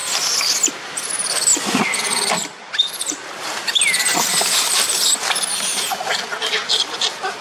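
Young macaque squealing, several high cries that fall in pitch, with dry leaves crackling and rustling under it as it squirms.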